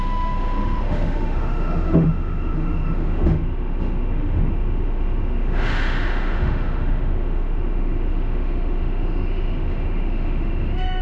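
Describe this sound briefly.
Randen (Keifuku Electric Railroad) railcar heard from beside the driver's cab: a steady hum of the car's running and electrical equipment.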